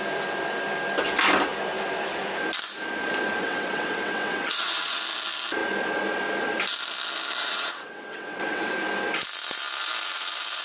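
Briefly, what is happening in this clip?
Electric arc welding on steel rod.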